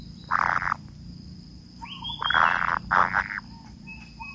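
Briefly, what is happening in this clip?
Kingfisher nestlings calling in the nest burrow.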